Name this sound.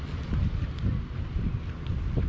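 wind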